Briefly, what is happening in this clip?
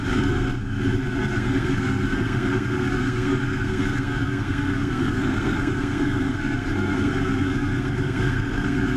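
Motorcycle engine running steadily at road speed, with wind rushing over the bike-mounted camera.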